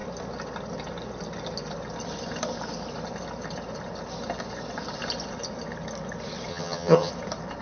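A slow stream of tap water running from a kitchen faucet into a sink, a steady, faint splash with no popping or crackling from the flame held in it. A few small ticks, and one short thump about seven seconds in.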